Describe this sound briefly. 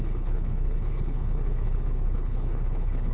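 Kenworth T880 dump truck's Cummins diesel engine idling steadily, heard inside the cab as an even low hum.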